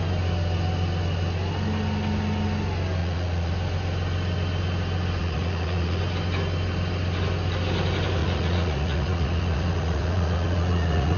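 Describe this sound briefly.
Cummins 6.7 inline-six diesel running steadily while the IMT crane's hydraulics are operated. A whine from the hydraulics shifts pitch several times as the boom is lowered and telescoped out.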